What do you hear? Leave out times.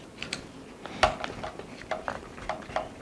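About a dozen faint, light clicks as a hex driver turns the 2.5 mm screws holding the sway bar out of the plastic rear bumper of a Traxxas Slash 4x4 RC truck. The first click is the loudest, and several leave a brief ring.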